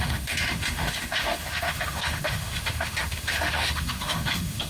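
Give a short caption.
Scattered small clicks and scrapes of hands working the fasteners of a plastic panel to swing it open, over a quiet low hum.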